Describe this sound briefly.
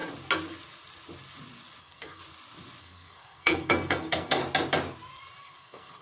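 Sliced onions frying in oil in a nonstick pot, with a steady sizzle, while a plastic ladle stirs them and knocks against the pot.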